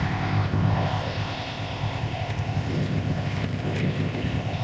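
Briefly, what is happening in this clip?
Diesel engines of a river towboat running hard under a heavy load of barges pushing upstream, a steady low drone with the churn of its propeller wash.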